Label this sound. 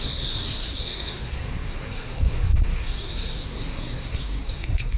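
bird chirps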